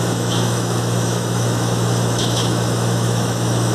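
Steady electrical mains hum with a faint hiss, and a couple of faint, brief high-pitched ticks about half a second and two seconds in.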